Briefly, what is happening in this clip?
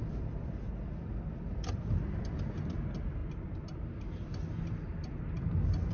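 A car on the road: a steady low rumble of tyre and engine noise while driving, with a few faint clicks.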